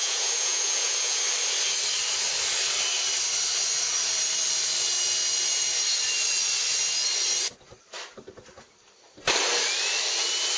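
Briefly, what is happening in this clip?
Table saw running steadily as wood is cut with a crosscut sled.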